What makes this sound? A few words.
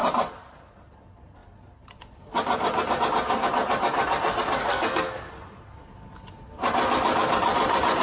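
filling machine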